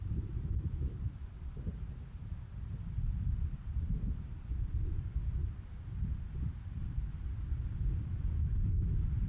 field and thunder, Latvia
thunder storm approaching
July 2010